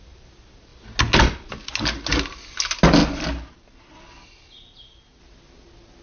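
Several sharp knocks and clacks from a Saiga AK-pattern rifle being handled and moved on a wooden workbench, starting about a second in and lasting some two and a half seconds.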